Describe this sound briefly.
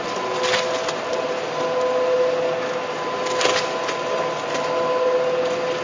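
Glass VSMF machine running as its arm turns through chicken in the stainless bowl, shredding it: a steady motor hum.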